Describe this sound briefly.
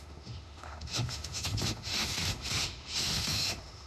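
Utility knife slicing through the paper backing of a snapped plasterboard sheet.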